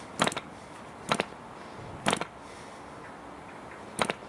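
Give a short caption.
1948 ED 2cc Competition Special model diesel engine, with a 10x6 propeller, being hand-flicked to start.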